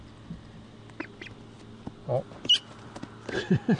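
Young white domestic ducks quacking: quiet at first, then short calls in quick succession over the last second or so, each falling in pitch.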